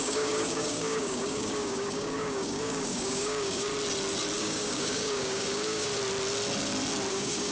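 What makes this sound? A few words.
tractor engine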